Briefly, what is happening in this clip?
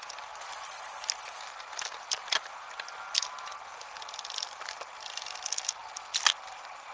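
Scattered sharp metallic clicks and clinks of a socket wrench and extension being worked on engine bolts.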